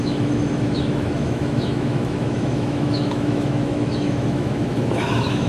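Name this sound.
bird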